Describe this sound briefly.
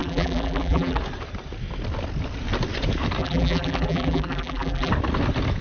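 Specialized Enduro full-suspension mountain bike riding down a dry dirt and rock trail: a steady rush of wind on the camera microphone with tyre rumble, and occasional sharp knocks as the wheels strike rocks.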